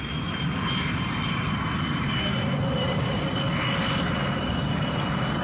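Small jet aircraft's engines running as the plane rolls along the runway for takeoff: a steady high whine over a deep rumble, getting a little louder about half a second in.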